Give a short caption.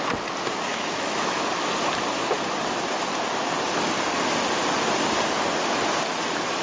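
White-water river rapids rushing.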